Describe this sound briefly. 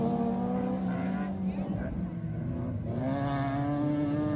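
Several stock car engines of up to 1800 cc racing on a dirt track: overlapping engine notes rise and fall as the cars accelerate and lift off through the turns.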